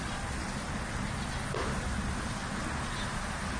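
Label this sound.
ambience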